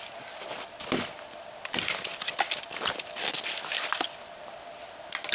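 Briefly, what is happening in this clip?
Axe splitting firewood.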